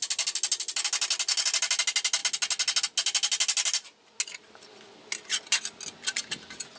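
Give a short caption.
Hand hammer striking a quarter-inch steel plate on an anvil in a fast, even rhythm, putting a hammered texture on it.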